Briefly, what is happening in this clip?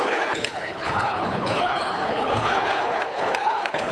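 Live basketball game in a gym: a crowd of spectators talking and shouting, with the ball bouncing on the hardwood court and frequent sharp knocks.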